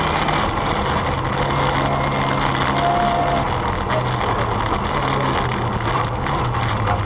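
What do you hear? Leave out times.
Rally car engine at speed, heard inside the cockpit, its pitch climbing and dropping again and again as the driver works through the gears, over a steady rush of tyre and road noise.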